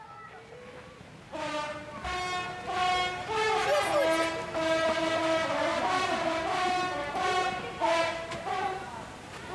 Montmartre, Paris, France - Park Hunting Horn and Kids [Montmartre]
Derrière le sacré-cœur dans un petit parc.Un joueur de cor de
chasse s'entraine.Des enfants jouent.
Park ambiance.hunting horn player training . Kids playing
.Afternoon
3 October 2013, ~16:00